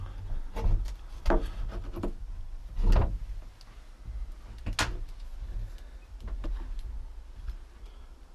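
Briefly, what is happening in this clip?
Scattered knocks, bumps and thuds of someone moving about and handling things in an old house.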